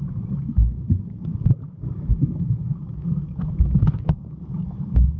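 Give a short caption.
Muffled underwater noise recorded by a camera in a waterproof housing: a steady deep rumble with many scattered clicks and knocks.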